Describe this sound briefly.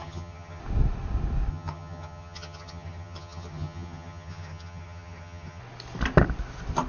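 Scattered light clicks and taps of a thin steel blade and a metal ruler against a plastic cutting mat while green stuff putty is cut.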